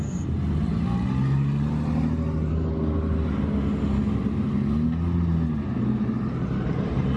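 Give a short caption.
Drift car engines running loud as the cars roll slowly past, revving up and down several times.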